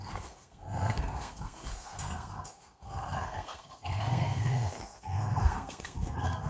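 Belgian Malinois play-growling during a tug-of-war game, with low, rough growls coming in repeated short bursts.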